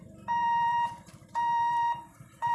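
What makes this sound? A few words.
crossing alarm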